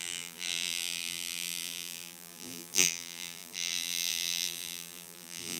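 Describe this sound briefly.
Blue Doberman snoring in its sleep.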